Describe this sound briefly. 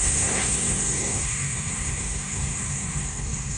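A woman's long 'sss' hiss, breathed out steadily through the teeth as the lung sound of the qigong Six Healing Sounds exercise.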